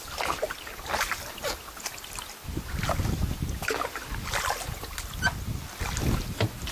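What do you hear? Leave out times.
Canoe being paddled.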